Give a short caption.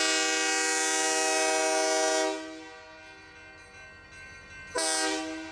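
Multi-chime locomotive air horn sounding the grade-crossing signal, long, long, short, long, as the train approaches the crossing.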